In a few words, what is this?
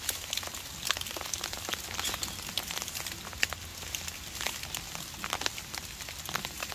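rain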